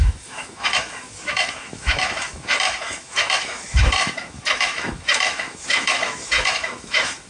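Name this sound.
English wheel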